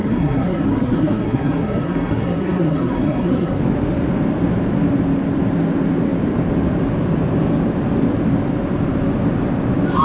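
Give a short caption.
Metre-gauge electric panoramic train of the Centovalli Railway standing at an underground platform, giving a steady hum and rumble with a few held low tones.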